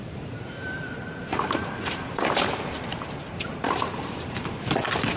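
A tennis ball making sharp knocks, bouncing on the hard court and struck by racket: single knocks a second or so apart, the loudest near the middle, then three in quick succession near the end.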